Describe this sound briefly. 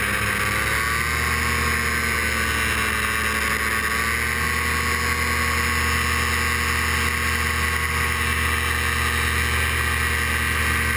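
Paramotor engine and propeller running in flight.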